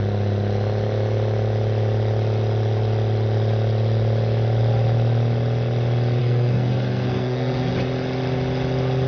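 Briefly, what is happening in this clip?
Dodge Ram's Cummins turbo-diesel engine running under full load as the pickup pulls a weight-transfer sled.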